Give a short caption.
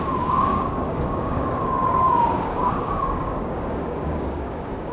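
A thin whistling tone held near one pitch, wavering and swelling a few times over a soft hiss.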